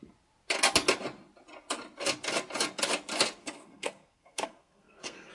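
Screwdriver turning a screw into the desktop PC's sheet-metal chassis: a faint run of small, irregular clicks and ticks, thickest through the middle, with a few single clicks near the start and end.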